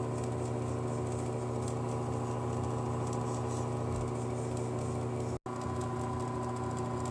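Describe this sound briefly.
Wood lathe motor running with a steady hum, turning at its low sanding speed while the pen blank is wet-sanded with micro-mesh.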